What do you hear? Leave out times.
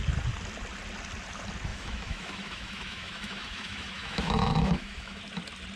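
Rubber boots wading through shallow water among reeds and grass.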